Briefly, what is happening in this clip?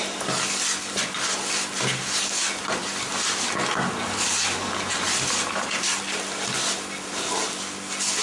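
Potica yeast dough being kneaded and beaten by hand in a plastic bowl: irregular soft slaps and knocks of dough and hand against the bowl, over a faint steady hum. The dough is being worked until it comes away cleanly from the hand and the bowl.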